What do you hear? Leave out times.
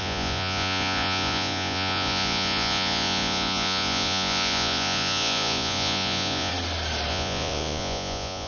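Suzuki Access 125 scooter's single-cylinder four-stroke engine idling at the exhaust.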